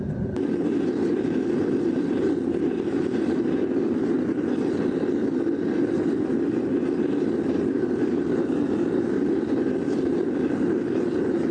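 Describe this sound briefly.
Gas burner of a homemade aluminum-melting foundry furnace running steadily.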